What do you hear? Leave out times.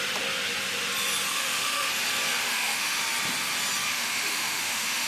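Industrial sawmill line running: a steady machinery noise with saw sound from the log-processing machines.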